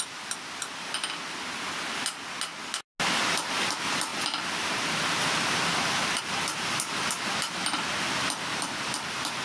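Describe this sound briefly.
Hand hammer forging a red-hot steel strip cut from a motorcycle brake disc on a steel anvil.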